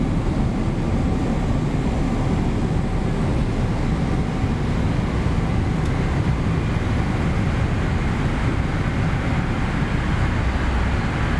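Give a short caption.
Steady cabin noise of a Boeing 777-300ER airliner in cruise flight: an even, deep rush of engine and airflow noise with a faint steady hum.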